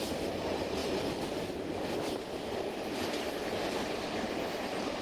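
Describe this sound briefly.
Empty open-top freight wagons rolling past, a loud steady rumble and clatter of steel wheels on the rails.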